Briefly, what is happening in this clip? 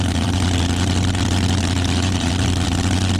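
Supercharged V8 of a front-engine dragster idling with a steady note.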